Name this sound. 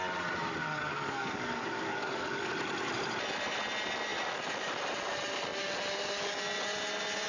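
moped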